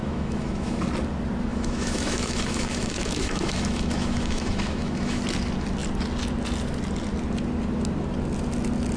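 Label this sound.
plastic bag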